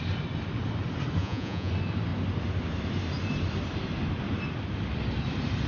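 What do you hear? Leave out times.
Freight train cars rolling past on the rails: a steady rumble of steel wheels with clickety-clack over the track.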